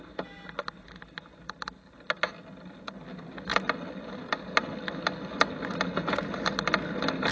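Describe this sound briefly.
Riding noise from a bicycle-mounted camera: a steady low rumble with frequent sharp clicks and rattles as the bike rolls over the road.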